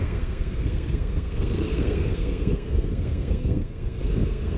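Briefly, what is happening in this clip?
KTM Duke motorcycle running on the move, heard through heavy wind noise on a GoPro's stock microphone in its waterproof case.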